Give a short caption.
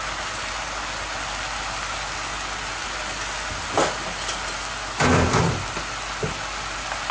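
Chicken pieces frying in a non-stick pan, a steady sizzle as the water coming out of the freshly washed chicken cooks off.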